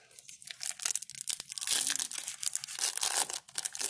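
Foil trading-card pack wrapper being ripped open by hand, crinkling and tearing in a dense crackle of sharp snaps. It grows louder about halfway through.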